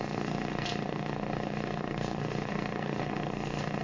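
Steady hum and whir of a standing 521 series electric train's onboard equipment, heard inside the car, with a few faint brief hisses.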